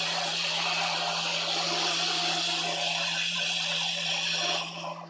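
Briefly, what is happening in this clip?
BST-863 hot air rework station blowing hot air at full airflow onto a circuit board to desolder a surface-mount chip.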